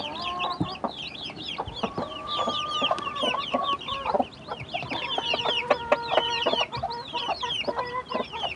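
Newly hatched chicks peeping continuously in quick, high, falling chirps, with the broody hen making low, drawn-out clucks beneath them.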